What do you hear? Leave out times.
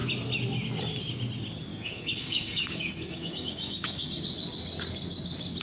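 A steady, high-pitched drone of insects.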